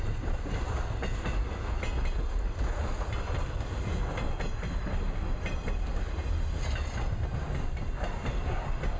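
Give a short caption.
Trailer-carrying flatcars of an intermodal freight train rolling past: a steady rumble of steel wheels on rail with repeated clicks.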